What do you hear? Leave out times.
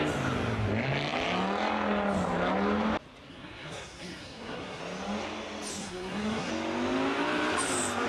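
Audi 90 quattro's 2.2 20-valve turbocharged five-cylinder engine revving hard at rally pace, its pitch climbing and falling again and again through the gear changes.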